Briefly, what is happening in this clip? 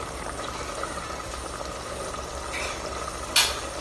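Tomato and pepper sauce simmering in an aluminium pot, a steady bubbling hiss.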